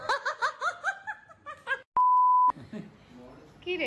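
A woman laughing in quick bursts for about two seconds, then a loud, steady single-pitch censor bleep lasting about half a second.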